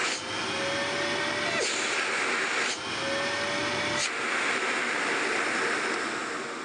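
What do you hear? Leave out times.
Sebo C3 Power cylinder vacuum cleaner running with its hose being blocked and unblocked by hand to test the bag-full indicator. The airflow note changes with each block.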